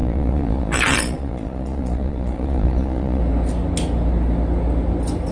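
Small metal clicks and clinks from handling a brass Evva 3KS lock cylinder and its key: one sharp clink about a second in, then a few faint ticks as the key is slid into the plug.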